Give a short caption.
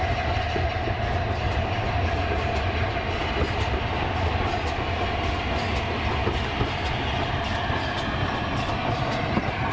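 LNER A4 Pacific steam locomotive no. 60009 and its train of coaches running past, wheels clicking over the rail joints.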